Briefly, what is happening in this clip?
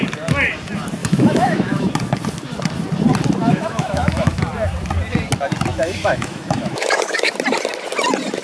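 Footballs thudding again and again as players head and toss them back and forth in a training drill, with the players' voices calling out over the knocks.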